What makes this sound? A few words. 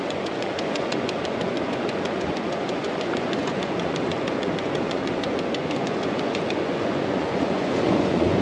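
knife chopping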